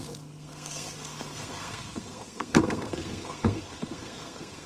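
Handling noise on the camera as it is picked up from the snow and turned upright: three sharp knocks, the loudest about three seconds in, over a faint steady hum that stops about one and a half seconds in.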